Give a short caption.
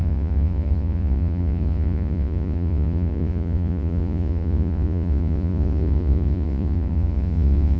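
Long double-stack intermodal freight train rolling past, a steady low rumble and clatter of wheels on rail.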